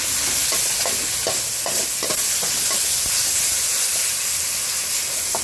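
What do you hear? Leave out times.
Pad thai rice noodles sizzling in a hot wok, stirred and tossed with a metal ladle that scrapes the pan. Sharp clinks of the ladle against the wok are scattered throughout.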